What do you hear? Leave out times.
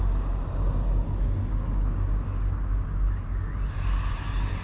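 Team Corally Syncro-4 electric RC car at speed on pavement.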